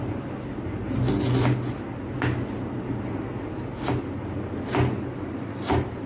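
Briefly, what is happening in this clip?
Kitchen knife chopping a red onion on a plastic cutting board: irregular sharp knocks of the blade striking the board, with softer slicing sounds between them.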